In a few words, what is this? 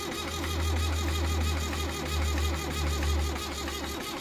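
engine cranking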